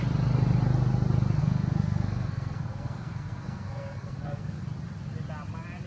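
A low engine-like hum, loudest over the first two seconds and then fading away, as of a motor vehicle passing. Faint higher calls come in near the end.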